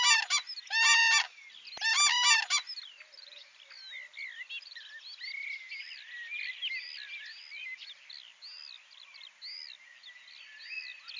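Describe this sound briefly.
Common crane calling.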